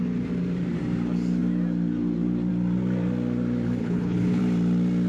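Motorcycle engine idling steadily close by, an even running note with no revving.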